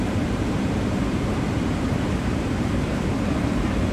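Steady cabin noise inside a Boeing 777-300ER airliner: an even low rumble that holds at one level throughout.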